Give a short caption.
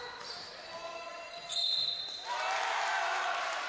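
Basketball bouncing on a hardwood gym floor amid calling voices from players and spectators, echoing in a large gymnasium.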